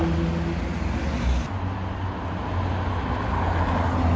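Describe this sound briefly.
A string of sports car engines heard in short cuts as the cars drive past on a road, revving and accelerating.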